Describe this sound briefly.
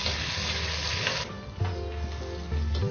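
Sliced onions and curry leaves sizzling and frying in hot coconut oil in a kadai, stirred with a metal ladle that clicks against the pan now and then, for a Kerala-style tempering.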